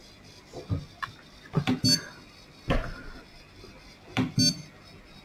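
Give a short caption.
Prusa MK4 control knob being turned and pressed to scroll its menus: soft clicks and knocks.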